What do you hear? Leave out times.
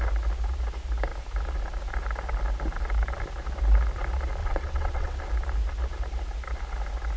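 Steady low underwater rumble picked up by a camera in a waterproof housing as it moves through the water, with a faint steady hum over it and a few faint clicks.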